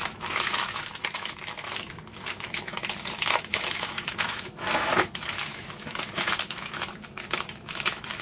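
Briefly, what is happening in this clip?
Plastic zipper-top freezer bag crinkling and rustling as raw beef pieces are pushed into it and the bag is handled, as dense, irregular crackles.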